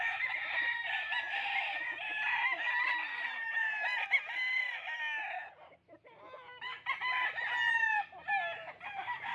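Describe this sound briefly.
Several gamecocks crowing over one another in long overlapping bouts, broken by short lulls.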